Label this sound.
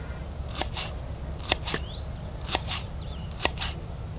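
knife chopping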